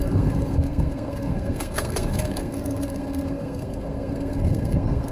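Street traffic noise heard from a moving bicycle: a constant low rumble with a steady engine hum, and light metallic rattling with a few sharp clicks.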